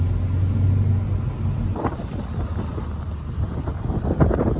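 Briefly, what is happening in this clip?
Interior drone of a 2020 Hyundai Veloster Turbo moving slowly: a steady low hum from its turbocharged four-cylinder engine and tyres, heard inside the cabin.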